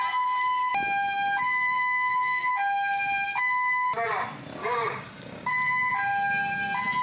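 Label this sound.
siren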